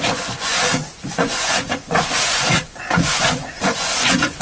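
Cloth wiping over bare wooden shelves: a rubbing swish in a series of strokes with short breaks between them.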